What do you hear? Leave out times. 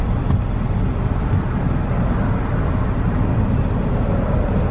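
Steady low rumble inside a car's cabin, with the car idling while parked.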